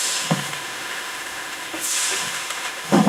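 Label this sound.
frying batter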